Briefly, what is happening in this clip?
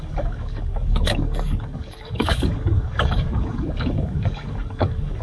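Wind on the microphone and water moving against a bass boat's hull, with scattered short splashes and knocks as a hooked smallmouth bass is worked beside the boat.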